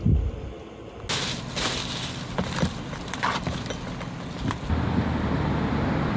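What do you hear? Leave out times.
Crackling and crinkling of a plastic film lid being peeled off a heated instant-rice tray.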